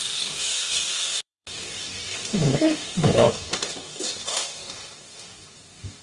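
Butter sizzling softly in a frying pan with fried fish fillets, the burner just switched off. After a brief break, there are a few soft scrapes as a spatula slides the fish out of the pan.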